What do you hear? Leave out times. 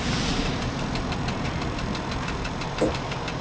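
1960 Standard tram running on street track, heard from the driver's cab: a steady motor hum and rumble of wheels on rails, slowly getting quieter.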